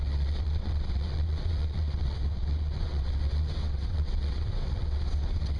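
Wind buffeting the microphone on the open deck of a moving ferry, a steady low rumble with a hiss over it.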